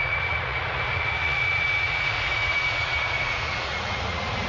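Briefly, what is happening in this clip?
Boeing 767-300's twin jet engines whining over a low rumble as the airliner rolls along the runway.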